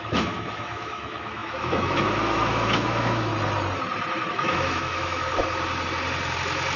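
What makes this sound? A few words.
tractor engine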